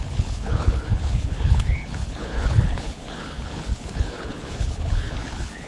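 YT Jeffsy full-suspension mountain bike rolling over a grassy dirt trail, with tyre noise and uneven low knocks and rattles from the bike, and the rider's hard breathing repeating about every three-quarters of a second as he climbs.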